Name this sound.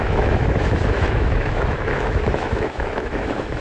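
wind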